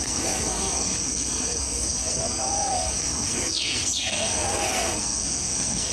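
Steady high-pitched insect chirring, with two quick downward-sweeping bird chirps about three and a half seconds in and a single soft click right at the start.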